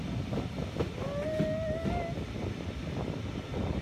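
A steam locomotive's whistle sounds once for about a second, rising slightly in pitch, over the steady running noise and knocks of the carriage on the rails.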